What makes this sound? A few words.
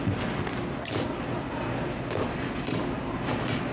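clicks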